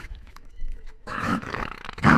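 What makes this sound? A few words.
dog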